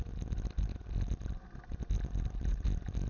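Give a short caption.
Heavy rumbling noise and rapid crackles of wind and handling on a small camera's microphone, with brushing of leaves and grass as it is carried through vegetation.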